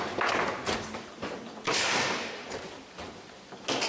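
Garlando foosball table in play: sharp knocks of the ball being struck by the plastic figures and of the rods clacking, with the loudest bang about two seconds in, followed by a brief ringing decay.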